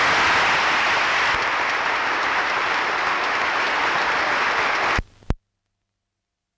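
A large audience of House members applauding continuously for about five seconds; the applause then cuts off abruptly.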